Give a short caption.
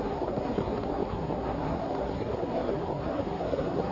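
Steady engine drone of a small aircraft in flight, mixed with heavy wind rush on the onboard camera's microphone.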